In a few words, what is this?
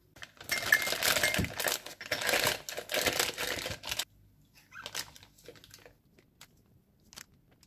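plastic bag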